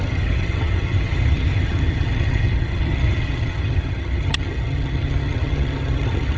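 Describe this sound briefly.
Kawasaki KLX dirt bike's single-cylinder four-stroke engine running under way on a dirt trail, its level rising and easing with the throttle, over a heavy low rumble.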